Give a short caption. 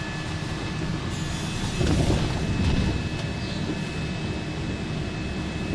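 City bus running along the road, heard from inside the passenger cabin: a steady drive noise with a thin, steady high whine.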